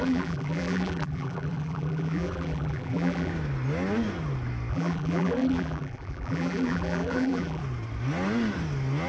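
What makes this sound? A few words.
snowmobile engine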